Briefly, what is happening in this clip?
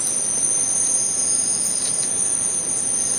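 Tropical forest insects shrilling steadily in two high-pitched unbroken tones.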